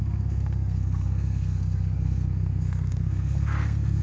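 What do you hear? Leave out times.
Jeep Cherokee XJ's 4.0-litre straight-six running low and steady through a Flowmaster 40 Series exhaust as it crawls at low speed, with tyres crunching and scraping over stones and gravel.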